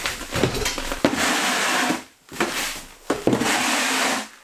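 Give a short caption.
A shovel blade scraping across a plywood floor in repeated rough strokes with short pauses between them.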